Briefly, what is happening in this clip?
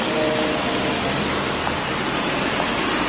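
Aventon Adventure e-bike riding along.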